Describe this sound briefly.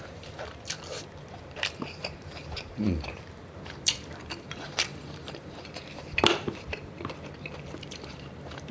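Close-miked mukbang eating sounds: wet chewing, lip smacks and irregular crunchy clicks as a man eats mud crab, tiger prawn and rice by hand.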